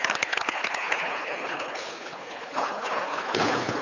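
Spectators clapping in a large gym hall, dense at first and dying away after about a second, then an even hall murmur with a couple of knocks near the end from the table tennis rally.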